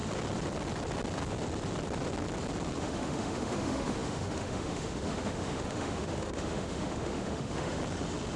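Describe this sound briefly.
Harley-Davidson Night Train's Twin Cam V-twin, bored out to 103 cubic inches with a Stage II big bore kit, running under way, with wind buffeting the microphone.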